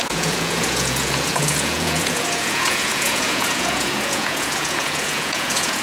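Steady rain falling, with scattered close drips ticking, and a faint low rumble for about two seconds near the start.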